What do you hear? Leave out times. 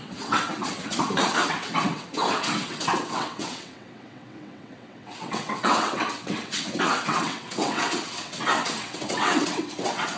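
A French bulldog spinning on a hardwood floor: claws clicking and scrabbling on the boards, mixed with the dog's own whining and grunting.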